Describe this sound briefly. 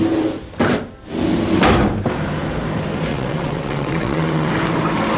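Two thumps.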